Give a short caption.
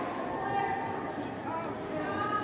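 Several voices of skaters and onlookers calling and chattering, echoing in a large arena hall during roller derby play.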